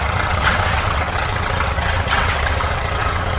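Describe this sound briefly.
An engine idling steadily, with an even low beat.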